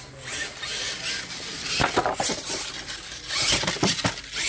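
RC monster truck scrabbling over loose dirt, with a cluster of knocks about two seconds in and a sharp hit about four seconds in as it strikes and bounces off the wooden ramps.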